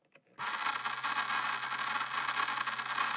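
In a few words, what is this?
electric motor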